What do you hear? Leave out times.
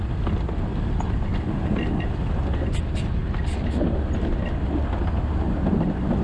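A 2 ft 6 in narrow-gauge Alishan Forest Railway train running along the track: a steady rumble of wheels on rail with irregular sharp clicks from the rail joints.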